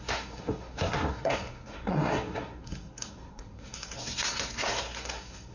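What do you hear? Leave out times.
Trading-card hobby box being opened by hand, and its card packs being handled and opened: scattered taps and clicks of cardboard, and crinkling of pack wrappers.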